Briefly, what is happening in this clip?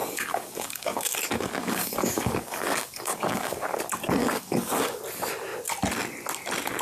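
Close-miked eating: crisp pani puri shells crunching and being chewed, with irregular sharp clicks and small clinks of a fork and spoon against plates and bowls.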